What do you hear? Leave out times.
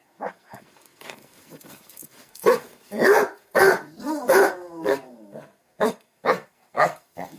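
Basset hounds barking in play.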